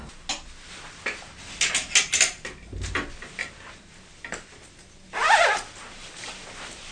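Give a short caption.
Clothes hangers clicking and clothes rustling as garments are taken from a wardrobe.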